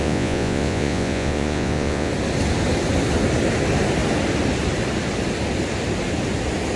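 Ocean surf breaking and washing up a sandy beach, a steady rushing noise.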